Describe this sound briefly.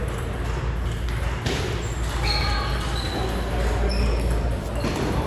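Table tennis ball clicking off rackets and the table in play, sharp clicks at uneven spacing over a steady low hum.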